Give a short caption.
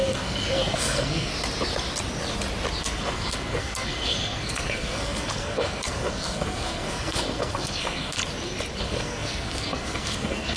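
Close-up eating sounds of a person eating rice and curry by hand: chewing with many short, sharp mouth clicks and smacks scattered throughout. Birds chirp now and then in the background.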